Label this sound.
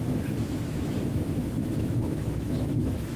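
thunder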